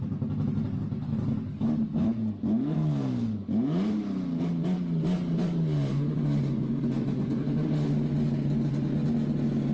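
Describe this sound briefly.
Chevrolet Chevy Serie 2's six-cylinder engine running through a chrome side-exit exhaust pipe.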